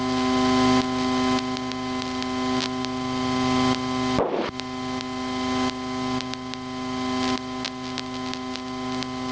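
Steady electrical hum made up of several stacked tones on the Cessna 152's intercom audio. Its loudness swells and drops back every second or so, and a single sharp click comes about four and a half seconds in.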